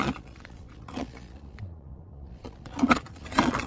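Handling noise from a bulky plastic jump-starter unit being turned around on gravel: four short crunching knocks and scrapes, one right at the start, one about a second in and two close together near the end.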